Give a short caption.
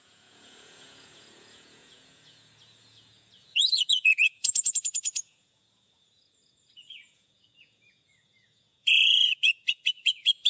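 Orange-headed thrush (anis merah) singing.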